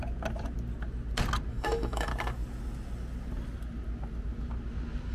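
Circuit breaker on a rooftop heat pump being handled and pushed in, with a few small clicks and two sharp clicks about one and one and a half seconds in, over a steady low rumble and faint hum. The breaker is being switched on to test whether the 24-volt low-voltage short is still there.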